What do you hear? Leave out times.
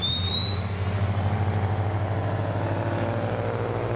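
Diesel semi truck accelerating hard through the gears.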